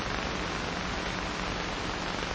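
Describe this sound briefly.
Steady hiss of an old film soundtrack, with a faint low hum underneath.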